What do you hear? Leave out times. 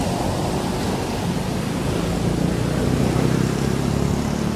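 Steady low rumble of motor traffic, with no distinct calls or knocks.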